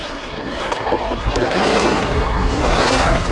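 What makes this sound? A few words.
stream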